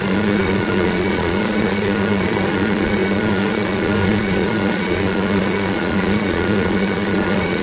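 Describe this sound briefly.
Hisense front-loading washing machine running: a steady low hum under a wavering motor whine.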